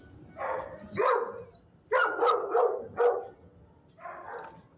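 Dog barking: two barks, then a quick run of four about a second later, and one more near the end.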